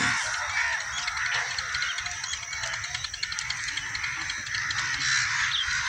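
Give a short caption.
Many birds calling and chattering steadily, a dense mix of short overlapping calls.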